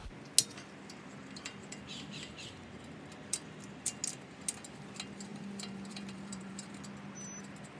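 Scattered light metallic clicks and taps as the two small rotor retaining screws are worked out of the brake rotor's hub face, with a faint steady hum underneath in the second half.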